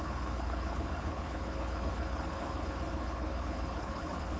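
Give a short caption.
Tugboat's 450-horsepower engines running at constant speed: a heavy low rumble that swells and eases slowly, with a steady hum above it.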